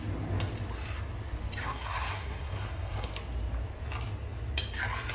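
Metal ladle stirring chicken and soaked rice in hot water in a stainless steel pressure cooker, with a few sharp knocks of the ladle against the pot and a steady low rumble underneath.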